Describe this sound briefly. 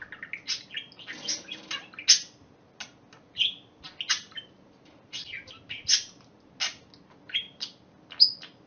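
Budgerigar chirping.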